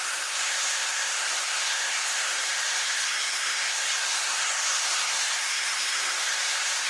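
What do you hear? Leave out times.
Steady wind rush and engine drone inside a light aircraft's cockpit in flight on an aerotow, with a faint steady hum under the hiss.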